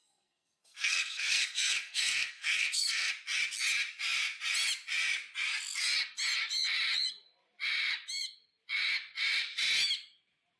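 White cockatoo screeching: a rapid run of loud, harsh screeches, about three a second for some six seconds, then a few more in pairs, and one last screech near the end.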